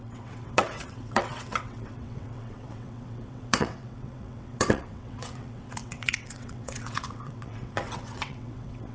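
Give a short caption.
Eggs being cracked against a stainless steel mixing bowl.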